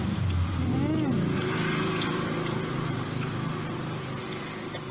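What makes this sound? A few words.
vehicle engine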